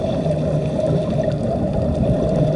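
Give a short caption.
Steady underwater drone: a constant low hum and a higher hum over a wash of water noise, heard by a camera submerged on a reef.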